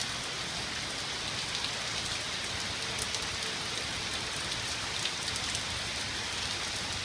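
Heavy rain falling steadily on grass and a flooded street, an even, unbroken hiss.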